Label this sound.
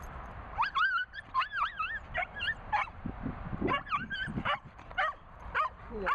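dog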